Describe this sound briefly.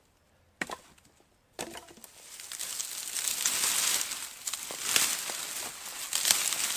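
Firewood being worked by hand: scattered sharp wooden knocks and cracks.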